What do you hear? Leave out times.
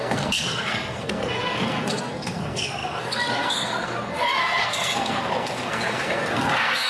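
Volleyball rally in a gymnasium: the ball is struck several times among players' calls and spectators' voices, all echoing in the large hall.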